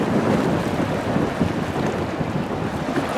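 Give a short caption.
Small waves breaking and washing on a shelly sand beach: a steady rushing wash that swells and eases, with wind noise on the microphone.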